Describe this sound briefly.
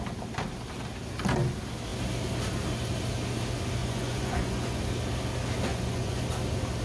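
Scotsman C0330 cube ice machine running with a steady hum.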